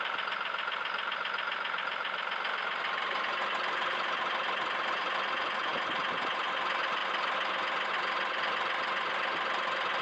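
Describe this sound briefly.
2021 John Deere 5055E tractor's three-cylinder diesel engine idling steadily.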